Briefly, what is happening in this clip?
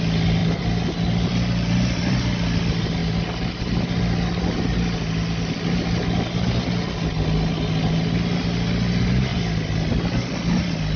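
Boat engine running steadily under way, with a hiss of wind and water rushing past.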